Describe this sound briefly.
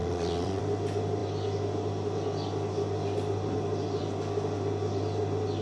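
Industrial sewing machine running steadily as it stitches a cuff onto a sleeve of heavy dress fabric.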